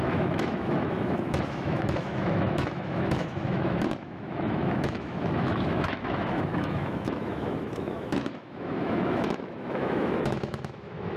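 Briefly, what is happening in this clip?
Aerial firework shells bursting in rapid succession.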